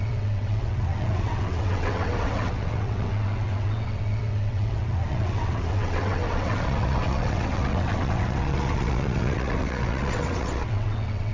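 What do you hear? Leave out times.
Diesel engine of a Komatsu D20P small bulldozer running steadily, its engine speed shifting up and down several times.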